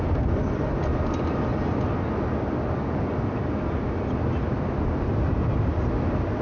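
Boeing 737 Classic's CFM56 jet engines heard from the ground as a loud, steady rumble during the aircraft's departure.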